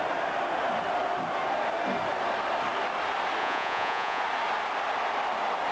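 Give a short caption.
Steady noise of a large stadium crowd, a continuous wash of many voices, heard through a TV broadcast.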